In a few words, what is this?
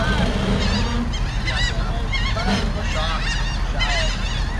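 goose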